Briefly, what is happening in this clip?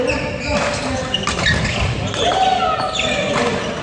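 Badminton drill.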